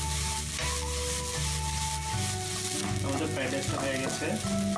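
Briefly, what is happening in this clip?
Fried rice with egg and onion sizzling in a non-stick frying pan as it is stirred and tossed with a wooden spatula, with scattered sharp clicks of the spatula knocking against the pan.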